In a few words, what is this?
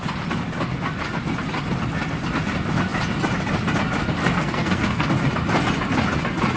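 steam locomotive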